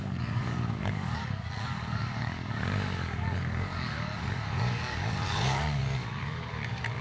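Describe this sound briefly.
Motocross dirt bike engines revving on the track, their pitch rising and falling over and over as the riders work the throttle.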